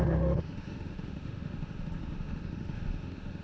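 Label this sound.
dirt bike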